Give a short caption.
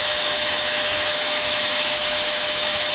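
Maxhealth handheld vacuum cleaner running steadily, its rear exhaust blowing hot air onto the washed filter to dry it. A constant motor hum with an even hiss of air.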